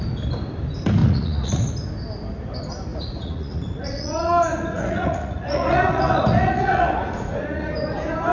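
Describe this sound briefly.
A basketball dribbled on a hardwood gym floor, with indistinct voices calling out on and around the court, echoing in the large hall.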